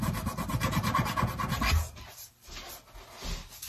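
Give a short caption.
Rubbing and scraping close to the microphone as things are handled and shifted on a kitchen counter.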